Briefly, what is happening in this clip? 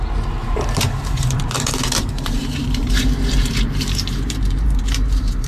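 Duct tape being peeled off a transducer and crumpled in the hand.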